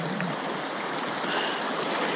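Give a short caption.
Steady rush of river water over a rocky riffle.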